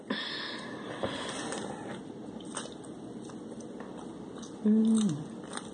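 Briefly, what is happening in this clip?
A person eating fried shrimp by hand.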